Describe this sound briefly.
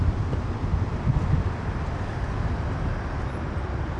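Steady rumble of city street traffic, cars and buses passing.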